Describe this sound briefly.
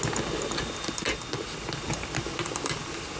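Irregular small clicks and taps with soft rustling from hands working an elastic cord through a plastic connector tube in a vinyl doll's shoulder.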